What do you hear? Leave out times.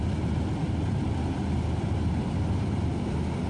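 Gahir 930 combine harvester running steadily at close range while cutting and threshing ripe wheat: a continuous heavy engine drone mixed with the rush of the cutter bar, reel and threshing machinery.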